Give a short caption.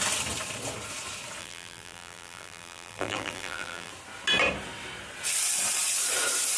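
Pot of cooked pasta drained into a stainless steel kitchen sink.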